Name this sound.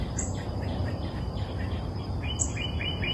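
bird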